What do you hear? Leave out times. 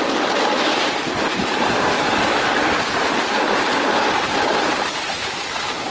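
Snowboard edges scraping and hissing over packed snow through a series of turns.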